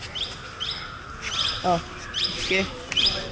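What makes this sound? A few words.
bird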